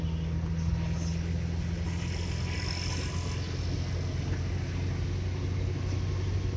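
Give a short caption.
A car's engine and road noise heard from inside the cabin while driving, a steady low hum.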